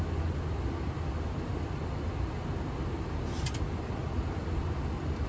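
Steady flight-deck noise of a Boeing 737-800 in flight: a low hum under a constant rush of air, with one brief high-pitched tick a little past halfway.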